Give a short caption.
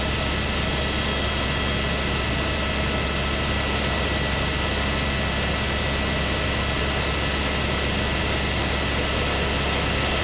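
Helicopter in flight heard inside the cabin.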